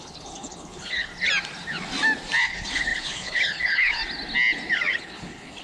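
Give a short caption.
Birds calling, faint: short repeated calls in scattered clusters, some with quick pitch slides.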